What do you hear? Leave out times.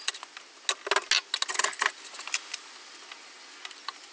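Hand chisel slicing into and paring waste from a mortise in pine, in bursts of small crisp scrapes and clicks as chips break away, with quiet pauses between the bursts.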